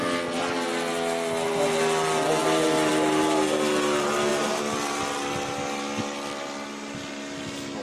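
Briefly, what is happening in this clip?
Radio-controlled P-51 Mustang model's O.S. 95 glow engine droning in flight as the plane passes overhead.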